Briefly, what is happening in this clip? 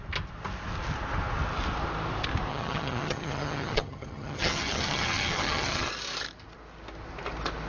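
Power driver with a half-inch socket spinning out the underbody shield bolts of a Ford Maverick, running in long bursts with short pauses between bolts.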